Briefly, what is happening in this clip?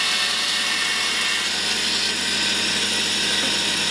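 A Charnwood B350 bandsaw running and cutting a piece of scrap pine at a 45-degree bevel: a loud, steady noise of motor and blade.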